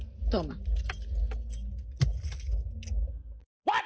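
Car cabin sound of a moving car: a steady low engine and road rumble with scattered clicks and rattles, and a brief voice sound about half a second in. It cuts off suddenly near the end.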